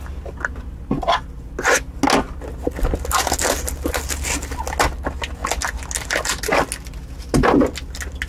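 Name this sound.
card packaging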